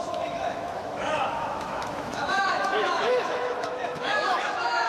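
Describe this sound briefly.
Futsal players shouting on an echoing indoor court, with thuds of the ball being kicked.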